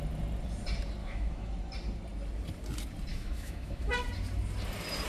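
Steady low rumble of engine and road noise inside a car moving slowly in city traffic. A short car-horn beep sounds about three and a half seconds in.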